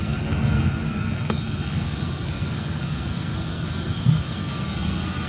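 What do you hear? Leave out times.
Solaris Trolino 12 trolleybus heard from the passenger cabin: the electric traction motor's whine climbs steadily in pitch as the bus accelerates, over a low hum and road noise. Later the whine falls as the bus eases off, with one brief knock.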